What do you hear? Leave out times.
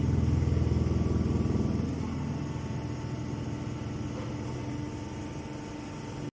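Chopped-straw baling press and its feed conveyor running.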